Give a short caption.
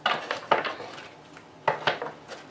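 A deck of Romance Angels oracle cards being shuffled by hand.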